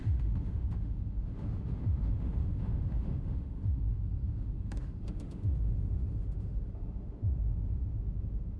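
Loud, deep rumbling drone with a low swelling pulse roughly every two seconds, and a brief cluster of sharp clicks about four and a half seconds in.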